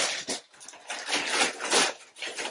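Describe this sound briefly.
Plastic bag and garment packaging rustling and crinkling as it is handled, in uneven bursts with a couple of short pauses.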